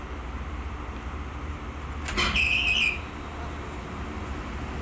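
Large rooftop centrifugal exhaust fan running with a steady low hum; its blower wheel bearing has just been greased and the unit makes no unusual noise. About two seconds in comes a short, sharp, high-pitched sound.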